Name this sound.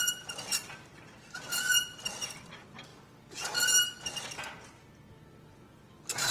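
weight stack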